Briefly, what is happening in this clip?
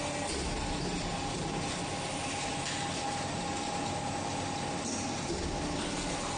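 Automatic bean-flour cake making machine running.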